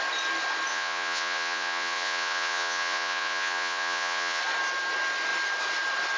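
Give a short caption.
Coal hopper cars of a freight train rolling past: a steady rattle and rumble of steel wheels on rail, with a thin steady high-pitched tone over it and an occasional click.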